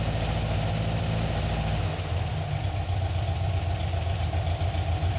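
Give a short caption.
Air-cooled VW flat-four engine with twin carburettors, running through a Vintage Speed custom Sebring exhaust on a test stand. It idles and is revved by hand: the revs are raised and settle back a few times.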